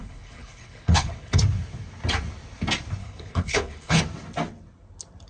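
Broom sweeping the bare floor of a van, a run of irregular scraping strokes and knocks about every half second, the two loudest about one and one and a half seconds in.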